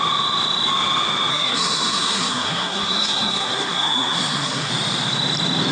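Insects chirring steadily in the trees: one unbroken high-pitched trill with softer pulsing shrill waves above it, in a quiet lull with no engine close by.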